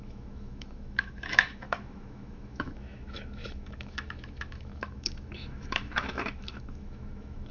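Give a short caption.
Metal spoon scraping and clicking inside a cooked crab's top shell as the insides are scooped out, with scattered crackling scrapes.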